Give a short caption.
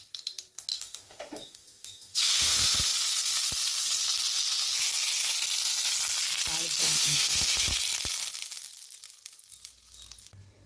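Mustard seeds crackling and popping in hot oil.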